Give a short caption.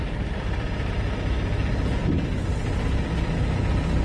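Steady engine and road drone inside a semi-truck cab at highway speed.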